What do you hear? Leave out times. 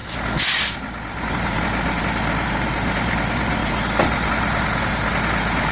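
Heavy diesel truck engine running steadily.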